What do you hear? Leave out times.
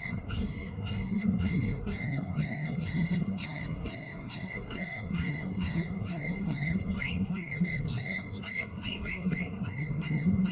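Bald eagles giving alert calls.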